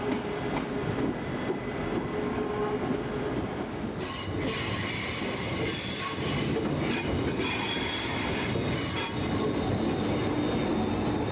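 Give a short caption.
ScotRail Class 320 electric multiple units running slowly through the station tracks: steady wheel-on-rail rumble with high-pitched wheel squeal and clusters of clicks as the wheels cross rail joints and pointwork.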